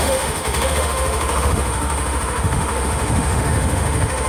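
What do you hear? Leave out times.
Hero Passion Pro BS6 motorcycle's fuel-injected single-cylinder engine idling steadily.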